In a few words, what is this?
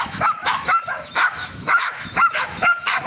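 dog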